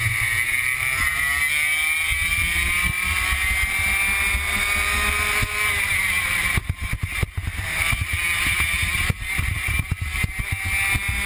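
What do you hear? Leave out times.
Onboard sound of a two-stroke racing kart engine at full racing speed.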